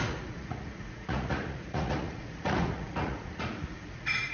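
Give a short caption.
Meat cleaver chopping meat on a wooden butcher's block: repeated sharp chops in quick runs.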